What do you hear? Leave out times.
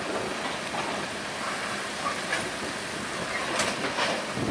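Railroad tank cars of a freight train rolling past: a steady rumble and hiss of wheels on rail.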